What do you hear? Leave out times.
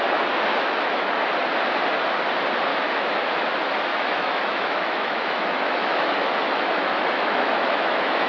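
Ocean surf: a steady, even wash of waves with no single breaker standing out.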